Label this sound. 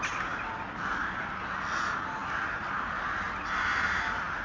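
crow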